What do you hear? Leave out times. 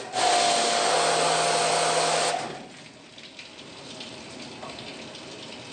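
Pressure washer spraying in bursts: a hissing water jet over a steady pump-motor whine, cut off and restarted several times as the trigger is released and pulled again.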